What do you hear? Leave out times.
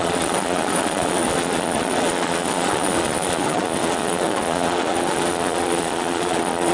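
Helicopter's turbine engines and main rotor running loudly as it lifts off from the helideck into a hover.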